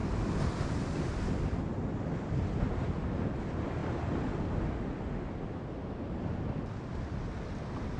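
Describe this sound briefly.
North Sea waves breaking and washing over a rocky shore, with steady wind noise on the microphone.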